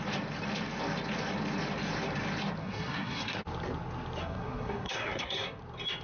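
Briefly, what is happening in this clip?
A pickup truck's engine running, the sound changing abruptly several times.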